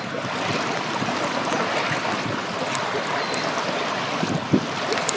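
Wood campfire burning over a steady rushing noise, with a few faint crackles and pops and a soft thump near the end.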